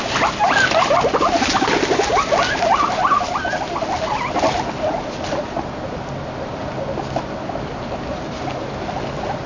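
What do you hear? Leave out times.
Guinea pigs rummaging in hay and wood shavings and chewing, a dry crackly rustling.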